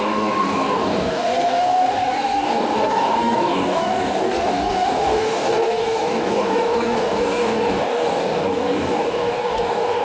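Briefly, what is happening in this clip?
BART train pulling out of an underground station.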